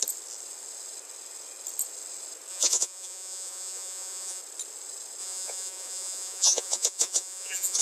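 Computer mouse clicks and keyboard keystrokes during drafting work: a single click, a quick group of three about two and a half seconds in, then a rapid run of several clicks about six and a half seconds in, over a steady faint high hiss.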